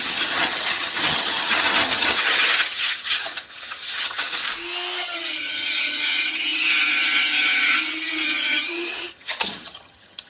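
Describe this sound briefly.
Dremel rotary tool grinding the factory pinion gear on a small DC motor's shaft.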